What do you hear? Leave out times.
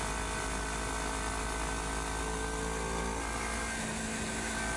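Honda CBR250RR's parallel-twin engine running at a steady engine speed while the bike rides along.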